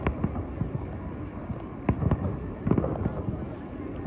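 Aerial fireworks going off in the distance: a rapid string of bangs and crackles, loudest around two to three seconds in.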